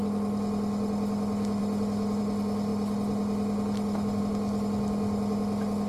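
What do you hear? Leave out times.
A steady hum of a few fixed pitches, starting abruptly and holding unchanged.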